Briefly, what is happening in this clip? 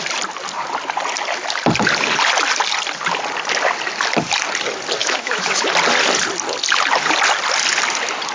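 Canoe on a small river.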